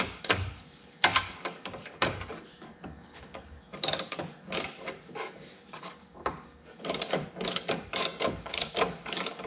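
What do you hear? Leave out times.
Hand ratchet wrench clicking in several quick bursts as bolts are turned, with short pauses between the runs.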